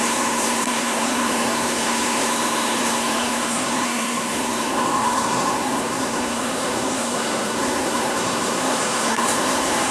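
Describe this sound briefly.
Aquarium pump humming steadily over the sound of running water, with a few sharp clicks.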